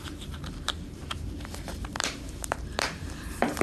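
Small clear plastic slime container being handled and its lid pressed on, making a series of short sharp plastic clicks and crinkles, the loudest a little over two seconds in.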